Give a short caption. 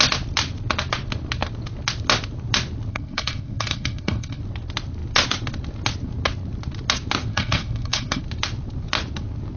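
Wood fire burning in a fireplace: irregular sharp crackles and pops from the burning logs over a low steady rumble of the flames.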